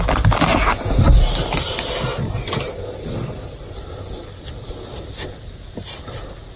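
Plastic wrapper of a baseball card pack crinkling and crackling as it is torn open. It is loud for about the first second, then dies down to a few faint scattered ticks and rustles.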